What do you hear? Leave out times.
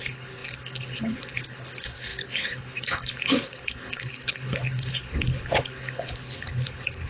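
Three cats chewing and licking soft cooked chicken and liver from plates, close to the microphone: many small wet smacks and clicks.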